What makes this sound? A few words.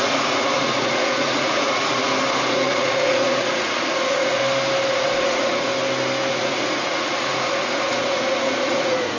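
vacuum cleaner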